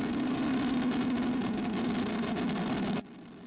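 Rocket engines firing at lift-off, a loud steady rush of noise. About two and a half seconds in it cuts off suddenly and drops to a quieter, steady distant rumble.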